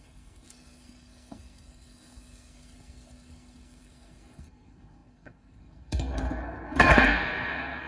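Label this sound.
metal lid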